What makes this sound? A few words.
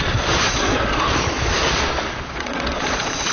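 kayak paddle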